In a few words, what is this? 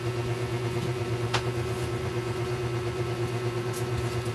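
hum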